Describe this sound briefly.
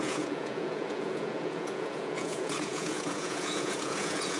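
Zassenhaus hand coffee mill being cranked steadily, its burrs crunching through medium-light roast coffee beans at the finest grind setting: a continuous grinding rasp dotted with sharp cracks as beans break.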